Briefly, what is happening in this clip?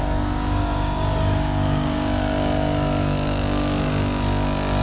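Air compressor running steadily with a fast pulsing beat while it pumps air through a coiled hose into a Jeep tire, refilling it to road pressure after off-roading.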